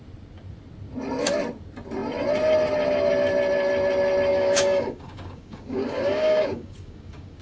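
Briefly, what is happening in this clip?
Electric linear actuator motor whining as it drives the rod to its preset positions.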